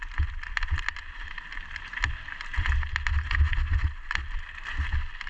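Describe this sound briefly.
Mountain bike riding fast downhill on a gravel and dirt trail, heard from a helmet-mounted camera: wind buffeting the microphone in uneven low rumbles, over a steady hiss of tyres on the loose surface and frequent small clicks and rattles from the bike over bumps.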